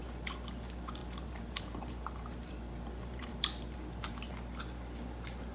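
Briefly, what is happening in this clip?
A calico cat eating from a small ceramic dish.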